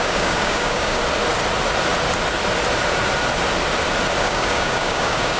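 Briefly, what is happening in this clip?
Steady, unchanging machine noise: an even rush with a faint high whine held through it.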